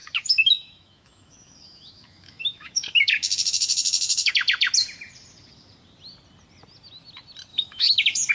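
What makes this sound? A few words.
bird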